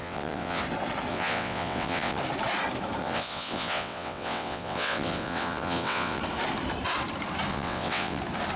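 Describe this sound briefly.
Steam locomotive running: repeated knocks and clanks over a steady hiss of steam.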